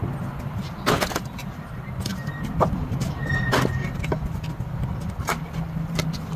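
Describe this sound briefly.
Small axe chopping firewood: sharp wood strikes, two spaced apart.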